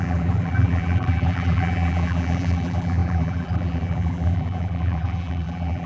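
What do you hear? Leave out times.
Case IH Steiger 9330 tractor's 8.3-liter turbocharged six-cylinder diesel running steadily under load, pulling a hay merger, with a steady whine on top of the engine hum. It grows gradually fainter as the tractor moves away.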